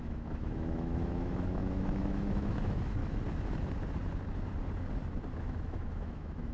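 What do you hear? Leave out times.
2001 Triumph Tiger 955i's three-cylinder engine running under way, with heavy wind rumble on the microphone.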